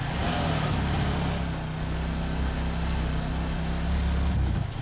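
Motorcycle engine running while the bike is ridden on a rough dirt road, a steady low engine note that eases off near the end.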